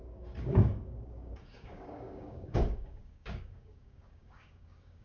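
Kitchen cabinet doors and drawers being opened and shut: two sharp knocks about two seconds apart, the first the loudest, followed by a smaller knock.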